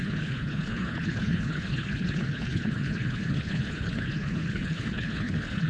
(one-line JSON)
{"title": "Kuldiga, waterfall through hydrophone", "date": "2021-07-12 07:20:00", "description": "Early morning, the best time to visit the place! hydrophones in Venta's waterfall", "latitude": "56.97", "longitude": "21.98", "altitude": "20", "timezone": "Europe/Riga"}